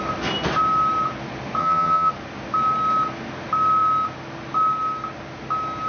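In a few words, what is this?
warning beeper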